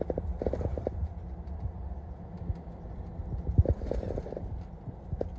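Road noise of a car at freeway speed, heard from inside the cabin: a steady low rumble with irregular clicks and knocks, a cluster of them about three and a half seconds in.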